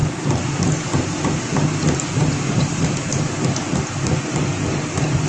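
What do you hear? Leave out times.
Drops of thin gram-flour (besan) batter falling through a perforated pan into hot ghee, sizzling and crackling as boondi fry.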